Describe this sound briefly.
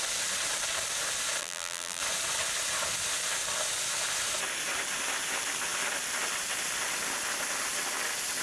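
Waterfall water falling down a rock face and splashing onto the rocks below: a steady, hissing rush of spray.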